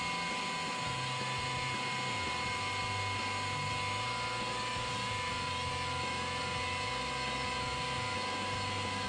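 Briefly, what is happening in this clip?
Hydraulic press pump motor running with a steady whine as the ram descends.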